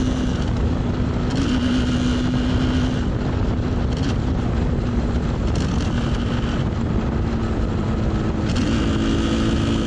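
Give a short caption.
Yamaha RD 350's two-stroke parallel-twin engine running under way.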